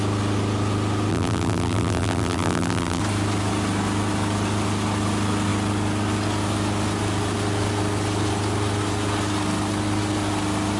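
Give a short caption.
Esteban multi-purpose chopper-shredder running steadily under load, shredding grass and straw, with a constant low hum and a few steady tones over it.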